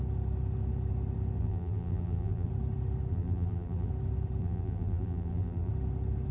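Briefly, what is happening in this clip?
Motor Coach Industries D4500CT coach's Cummins ISX 11.9-litre six-cylinder diesel running steadily: a heavy low rumble with a steady mid-pitched hum, no change in engine speed.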